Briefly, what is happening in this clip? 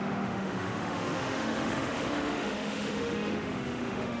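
Several pickup trucks racing around an oval, their engines running hard at race speed, the pitch rising and falling as the trucks pass and go round the turns.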